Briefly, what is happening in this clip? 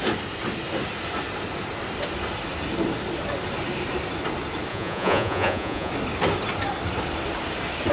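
Passenger coaches running on track, heard from an open carriage window: a steady rumble of wheels and rushing air with scattered clicks from rail joints.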